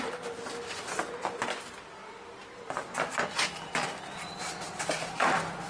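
Handling noise of cardboard packing and a metal wire grill rack being moved and set down: a run of knocks and rustles, with the loudest knock about five and a half seconds in.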